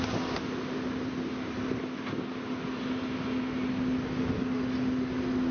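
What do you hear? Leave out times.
City street traffic: vehicles passing.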